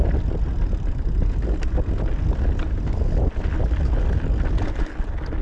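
Wind buffeting the microphone in a steady low rumble as a mountain bike runs fast downhill on a rough, rocky trail, with tyre noise and scattered sharp clicks and knocks from the bike rattling over the terrain.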